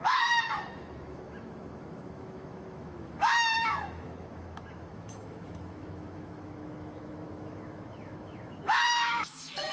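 Red fox screaming three times, each call a short, harsh cry that falls in pitch, a few seconds apart.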